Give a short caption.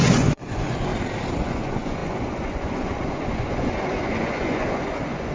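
Passenger train rolling past on the rails with a steady rumble.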